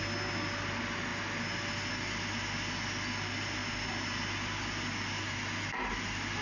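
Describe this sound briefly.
Canister vacuum cleaner running steadily, with a steady hum and whine over its rushing noise.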